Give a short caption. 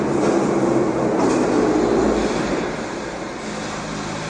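Metro train of the 81-717 type arriving and braking to a stop. The traction-motor whine falls steadily in pitch under the rumble of wheels on rail.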